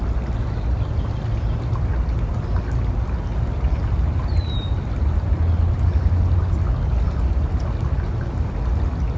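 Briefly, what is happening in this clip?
Steady low rushing outdoor noise, with three short high falling chirps from a bird and a few faint clicks.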